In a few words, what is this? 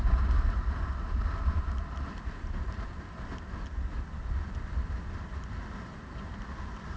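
wind noise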